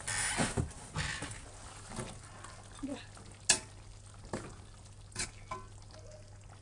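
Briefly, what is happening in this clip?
Chicken feet sizzling in oil in a wok as a metal spatula stirs them.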